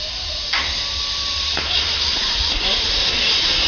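Zip line trolley running along the steel cable as the rider comes in: a steady hiss that grows louder as it nears, with two faint clicks in the first two seconds.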